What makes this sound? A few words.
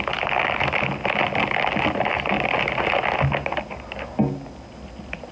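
plastic bag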